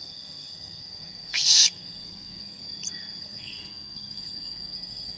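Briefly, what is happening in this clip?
Steady high-pitched cricket chirring.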